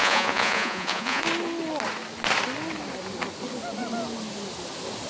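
Fireworks cracking and popping, a rapid scatter of sharp reports in the first two and a half seconds that thins to occasional pops, with faint voices of onlookers underneath.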